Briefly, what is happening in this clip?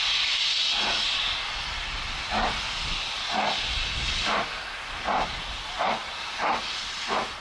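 Hunslet saddle-tank steam locomotive pulling away with its train.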